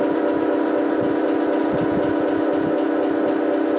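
Steady machine-like hum made of several steady low tones, with faint room noise.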